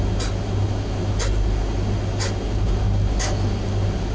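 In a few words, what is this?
ticking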